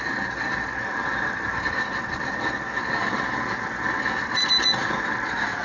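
Propane torch burning steadily into a small refractory furnace, a continuous roar. About four and a half seconds in, a quick run of high beeps from a hand-held infrared thermometer.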